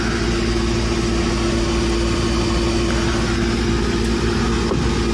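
A steady low mechanical hum, even throughout, with one short knock about four and a half seconds in.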